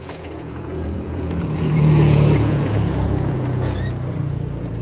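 A motor engine passing by, growing louder to a peak about two seconds in and then fading away.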